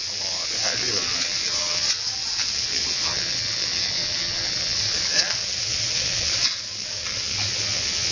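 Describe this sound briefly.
Seafood sizzling on a hot cooking surface, a steady frying hiss, with a few taps and scrapes of metal utensils.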